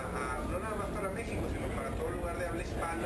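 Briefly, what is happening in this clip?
Men talking in Spanish over a steady low rumble.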